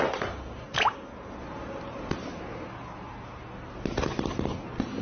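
A French bulldog's paws thumping and tapping on a leather sofa as it hops about: one sharp knock near the middle, then a quick cluster of taps about three and a half seconds in.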